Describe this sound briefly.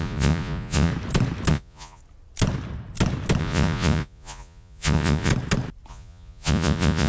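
1851 Navy single-action revolver fanned with black-powder .38 Special loads.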